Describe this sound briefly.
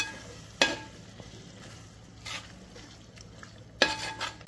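Perforated metal spatula stirring thick tomato masala in a metal pot, scraping and clinking against the pot a few times while the masala sizzles.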